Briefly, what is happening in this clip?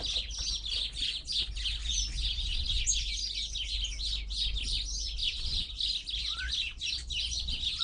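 Birds chirping: a dense, continuous high-pitched chatter.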